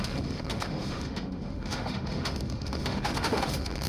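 Loose gravel rattling and pattering against the underside and wheel arches of a rally car driving fast on a gravel road, over steady engine and tyre rumble.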